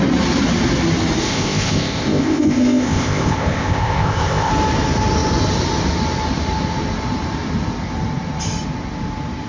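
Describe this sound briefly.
Northern Class 319 electric multiple unit pulling into the platform and braking to a stop.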